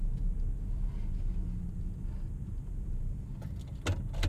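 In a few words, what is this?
car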